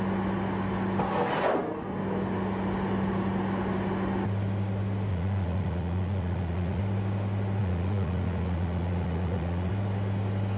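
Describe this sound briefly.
Propeller aircraft's engines and propellers droning steadily, heard inside the cabin.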